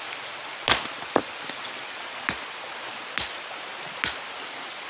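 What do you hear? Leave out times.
Hand-held stone hammer striking hot steel on a stone anvil while forging.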